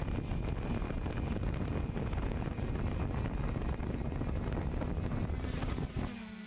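Loud, low rumbling wind buffeting on the microphone; about six seconds in it cuts off and a droning tone with wavering pitch begins.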